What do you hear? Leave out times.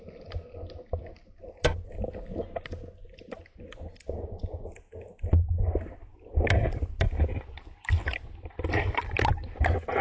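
Water sloshing and gurgling around a camera in an underwater housing as a spearfisher moves about, with irregular low rumbling surges and many sharp clicks and knocks.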